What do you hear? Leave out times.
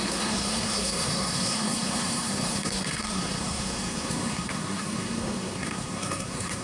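A calico cat eating from a ceramic bowl: a continuous run of small crunching, scraping clicks as it chews, over a steady low hum.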